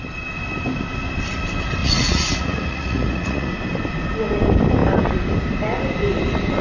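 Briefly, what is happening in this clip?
An ICE 4 electric high-speed train running through the station and moving away, with a continuous rumble of wheels on rail.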